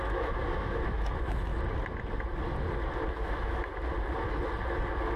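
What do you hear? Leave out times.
Steady rushing wind noise on a bike-mounted action camera's microphone at about 40 km/h, heavy low rumble from the airflow buffeting the mic, with no change in pace throughout.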